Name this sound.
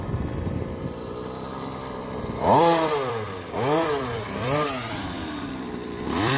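RC car engine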